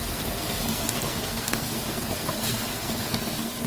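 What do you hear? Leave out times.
Marinated chicken pieces deep-frying in hot oil in a pan: a steady bubbling sizzle with small crackles.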